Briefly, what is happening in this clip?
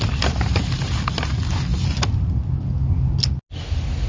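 Brown paper bag crinkling and dry leaves and stems crackling as picked Smilax (greenbrier) shoots are handled.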